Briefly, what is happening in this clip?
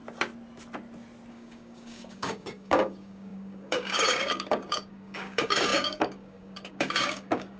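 A barista making a drink.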